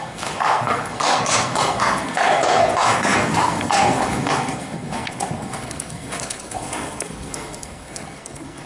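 Hoofbeats of a horse cantering on a soft arena surface, a quick uneven run of thuds. They grow loudest on the approach and take-off over a jump about three and a half seconds in, then fade as the horse canters away.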